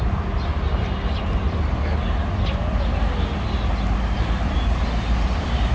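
Steady low rumble of city traffic, with a few faint high chirps, like birds, over it.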